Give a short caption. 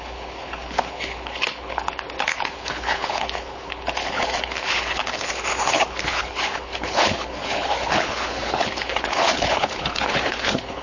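Packaging being handled and unwrapped.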